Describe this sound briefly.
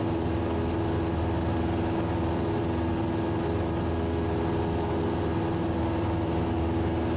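Cessna 172's piston engine and propeller running at full takeoff power, a steady drone heard from inside the cabin through the takeoff roll and climb-out.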